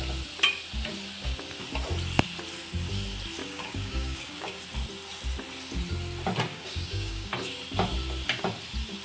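Chicken breast strips and sliced onions sizzling in oil in a frying pan, stirred with a wooden spatula that scrapes and knocks against the pan now and then.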